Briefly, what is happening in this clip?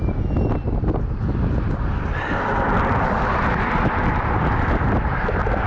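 Wind buffeting the microphone.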